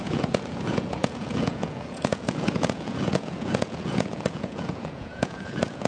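Fireworks display with aerial shells bursting: an irregular run of sharp bangs and cracks, several a second.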